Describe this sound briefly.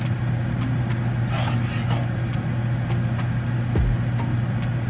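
Butter in a hot skillet crackling and popping over a steady low hum.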